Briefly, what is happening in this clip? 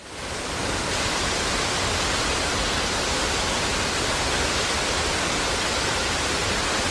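Waterfall heard close up: a steady, dense rush of falling water.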